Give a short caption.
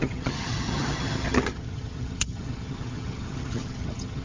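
Meat and turban shells sizzling on a charcoal grill, with a few sharp crackles from the fire, over a steady low hum.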